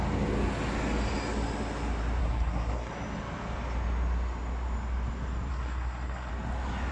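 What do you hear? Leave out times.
Steady road traffic noise: a low rumble of passing vehicles that gradually grows louder.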